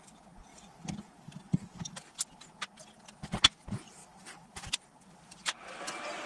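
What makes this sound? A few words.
alternator parts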